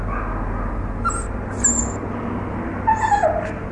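Puppy whimpering faintly: a couple of brief high squeaks about one and a half seconds in, then a short whine that falls in pitch about three seconds in.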